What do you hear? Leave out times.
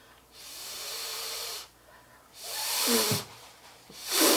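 Instant ramen noodles being slurped up, four long hissing slurps, the last two ending in a short hum.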